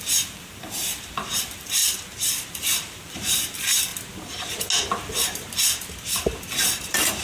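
A spoon scraping and rubbing around a pan as a grated coconut and sugar mixture is stirred, in short strokes about twice a second, while the sugar melts.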